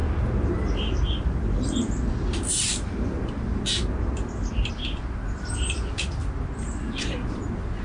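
Small birds chirping repeatedly over a steady low rumble. Two short rasps, about two and a half and three and a half seconds in, fit a nylon zip tie being pulled tight around a bike cable.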